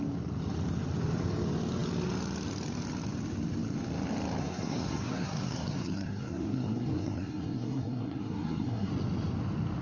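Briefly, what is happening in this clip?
A procession of motorcycles riding past on the road, their engines blending into continuous loud engine noise.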